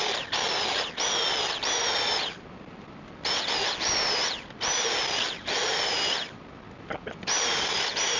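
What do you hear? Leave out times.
Electric drill fitted with a homemade pipe plug cutter boring holes through rubber snowcat track belting.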